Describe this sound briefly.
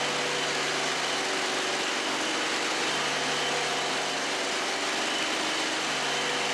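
Propane-fuelled walk-behind concrete floor grinder running steadily while grinding a concrete floor: an even engine drone under a dense grinding hiss, with a thin steady high whine.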